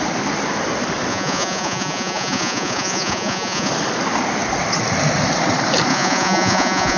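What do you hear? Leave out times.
Floodwater of a rain-swollen creek rushing steadily under a wooden plank bridge.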